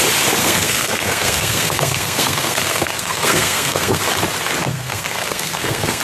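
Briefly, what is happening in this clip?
Steady rain falling in a forest, with many scattered sharp drop sounds striking nearby surfaces.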